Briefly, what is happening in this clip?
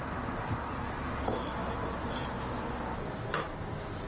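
Dough being pressed flat by hand and with a cleaver blade on a floured wooden board, giving a few soft knocks, over a steady background noise.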